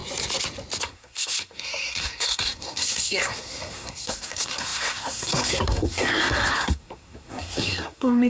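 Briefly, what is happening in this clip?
Paper and card being handled: album inserts and photo cards rustling, sliding and clicking against each other in the hands.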